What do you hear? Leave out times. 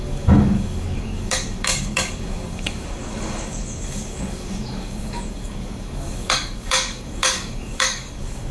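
Metal cake server clinking and tapping against a plate while cutting a slice of soft coconut cake: irregular sharp clicks, some in quick clusters.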